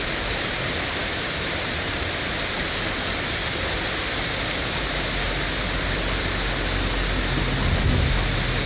陽金公路, Taiwan - Cicadas and Stream
Cicadas and Stream, Traffic Sound
Sony PCM D50 (soundmap 20120711-50 )
New Taipei City, Taiwan